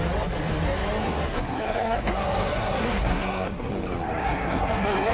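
Rally-prepared car being drifted hard: the engine revs climb and fall repeatedly, with tyres skidding and squealing as the car slides.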